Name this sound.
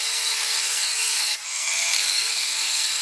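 angle grinder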